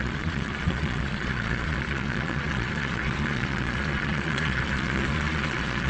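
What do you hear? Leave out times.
Chicken liver and egg adobo simmering in a pan.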